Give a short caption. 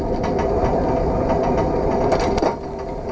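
Bicycle riding along asphalt: a steady rolling noise with mechanical clicking from the chain and freewheel.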